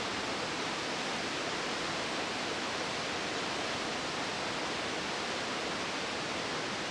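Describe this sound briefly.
Taughannock Falls, a tall single-drop waterfall, pouring down into its gorge: a steady, even rush of falling water.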